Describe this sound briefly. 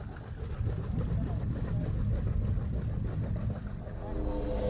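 Toyota Land Cruiser 100 Series engine revving hard as the four-wheel drive tries to drive out of a deep mud hole where it is bogged.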